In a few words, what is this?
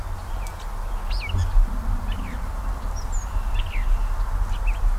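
songbird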